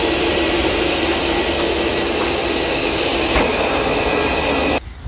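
Livestock grooming blower running steadily, its hose nozzle blowing air into a llama's fleece: a loud, even rush of air over a motor whine. It cuts off suddenly about four and a half seconds in.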